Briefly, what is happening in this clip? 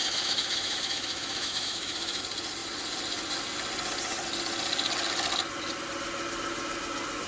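Wood lathe running with a steady hum while a turning tool cuts a spinning yew blank, the cutting hiss swelling in several long stretches.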